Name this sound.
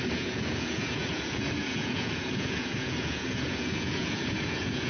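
freight train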